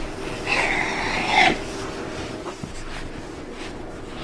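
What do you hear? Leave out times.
Hands working yeast dough on a wooden board.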